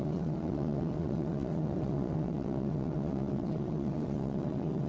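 Steady cabin noise of an Airbus A330-200 in flight, heard at a window seat: a loud, even, low rumble of engines and airflow.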